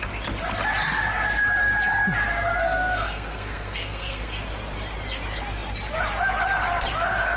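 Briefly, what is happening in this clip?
A rooster crowing.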